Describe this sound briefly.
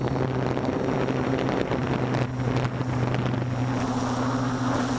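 Multirotor camera drone's propellers and motors humming steadily, with wind rushing over the microphone.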